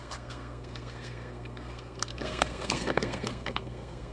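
Scattered clicks, small knocks and rustles from hands and the camera being moved around the engine, mostly in the second half, over a steady low hum.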